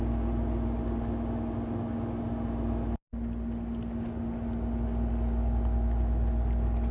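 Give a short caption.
A steady electrical hum with faint soft clicks and nibbling from a dog chewing at its own fur, itchy from allergies.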